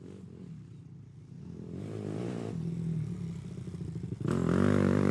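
Motorcycle engine running and revving, building up, with the loudest rev late on, its pitch climbing and falling.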